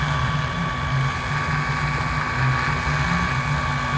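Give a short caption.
Scale model radio-controlled helicopter in flight: a steady high whine from its drive over the low sound of its rotors.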